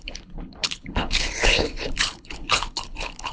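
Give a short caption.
Close-miked crunching and chewing of crispy Korean fried chicken glazed in red sauce.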